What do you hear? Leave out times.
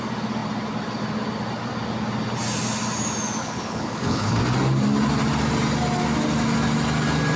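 Class 170 Turbostar diesel multiple unit idling with a steady engine hum.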